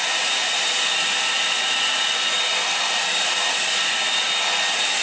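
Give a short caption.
Handheld hair dryer running steadily, a loud even rush of air with a thin steady high whine, unchanged in pitch and level throughout.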